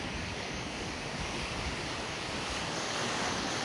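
Sea surf breaking and washing in the shallows, with wind buffeting the microphone.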